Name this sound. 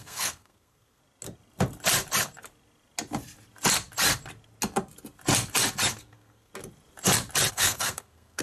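impact driver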